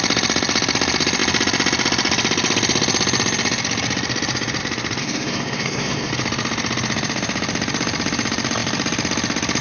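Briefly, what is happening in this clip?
Small homemade charcoal-fired steam engine running fast, its piston and flywheel making a rapid, steady clatter.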